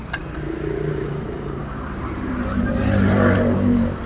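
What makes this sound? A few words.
power tool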